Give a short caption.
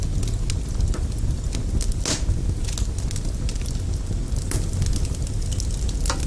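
Wood fire burning in a fireplace.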